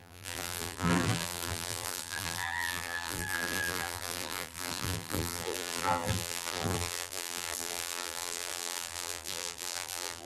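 Paint brushes scrubbing lime milk paint onto a rough clay plaster wall: a dense, irregular run of scratchy strokes. A short faint high tone sounds about three seconds in.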